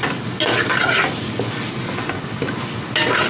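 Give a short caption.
Sliced onions sizzling in oil in a metal pot, stirred with a steel spoon that scrapes and clinks against the pot: a few knocks early.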